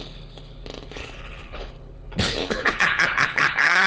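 A man laughing: a low hum of room tone for about two seconds, then a loud burst of rapid, breathy laughter pulses near the end.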